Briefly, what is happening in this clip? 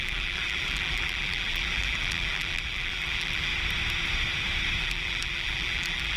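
Steady rush of wind and road noise from an inline-four sportbike cruising at a constant speed on a wet road. A faint even engine drone sits underneath, with scattered light ticks.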